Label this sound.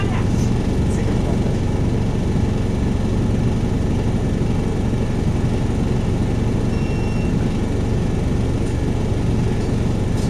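bus engine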